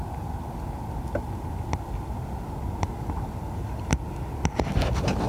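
Wind rumbling on the microphone of a camera on a kayak over choppy water, broken by a handful of sharp knocks, with a louder rushing hiss in the last second.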